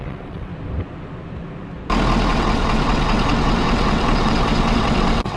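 Ford F-250 pickup's engine idling steadily. It cuts in suddenly about two seconds in, after a quieter low hum, and cuts off abruptly shortly before the end.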